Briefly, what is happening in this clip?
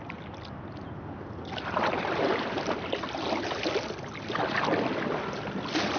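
Water sloshing and splashing around a kayak as it moves.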